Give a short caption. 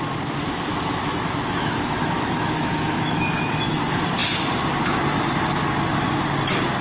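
Concrete pump truck's diesel engine running steadily.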